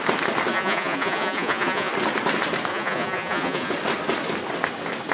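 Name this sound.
bowling pins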